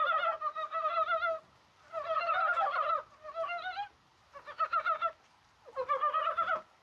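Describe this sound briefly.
A chorus of Korean mountain frogs (brown frogs) calling: overlapping rapid, clucking trills, a dozen or so in a row with short gaps between them. This is a breeding chorus, which the uploader takes as a sign that the frogs are spawning.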